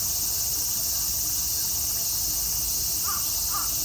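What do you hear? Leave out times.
Steady high-pitched drone of summer insects.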